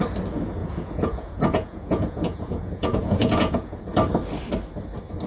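Irregular light metallic clicks, knocks and scrapes of hand work on a Rover 45's rear brake caliper, during the attempt to rewind its piston.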